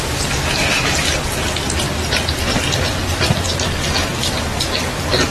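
A Doberman eating raw meat from a glass bowl: wet chewing and licking with many small irregular clicks and smacks. A steady low hum runs underneath.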